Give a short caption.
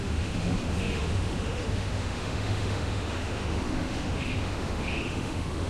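Ambient soundtrack of noise textures: a steady wash like wind or surf over a low hum.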